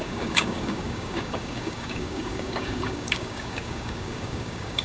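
A few faint, scattered soft clicks and ticks, three sharper ones about half a second in, about three seconds in and near the end, over a low steady hum.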